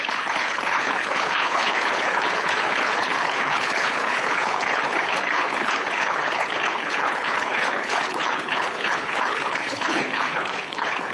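Audience applauding: many hands clapping in a dense, steady patter that thins out a little near the end.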